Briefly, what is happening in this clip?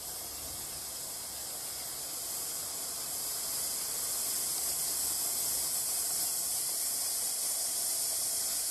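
Live-steam garden-railway locomotive (Regner U 11) hissing steam. After a quieter stretch with a few faint clicks.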